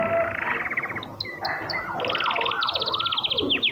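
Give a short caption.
Pet canary singing: a fast trill.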